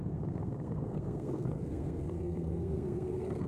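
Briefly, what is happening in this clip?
Motorcycle engine running steadily while the bike is ridden at road speed, its pitch wavering slightly, with wind rushing over the bike-mounted microphone.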